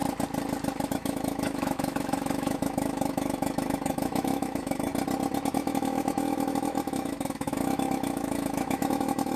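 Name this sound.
outboard motor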